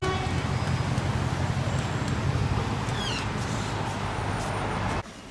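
Close road traffic on an airport terminal roadway: a loud, steady low rumble of passing cars that starts and stops abruptly, with a brief high falling squeak about three seconds in.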